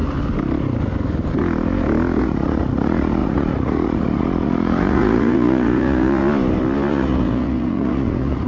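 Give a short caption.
Yamaha YZ450FX dirt bike's 450cc four-stroke single-cylinder engine being ridden hard, revving up and down again and again as the rider accelerates, shifts and backs off.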